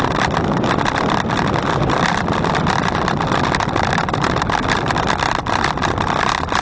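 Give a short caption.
Steady rushing wind and rolling noise picked up by a camera on a moving bicycle, dense and unbroken with constant small rattles and buffets.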